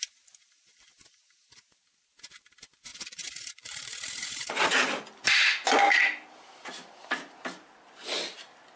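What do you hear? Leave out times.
Handsaw cutting through a board at a knife-scored line.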